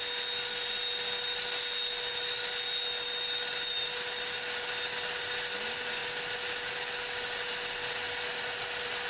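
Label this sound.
CNC mill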